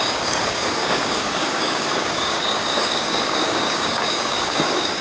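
A faint, steady chorus of crickets trilling at night, with a few soft ticks.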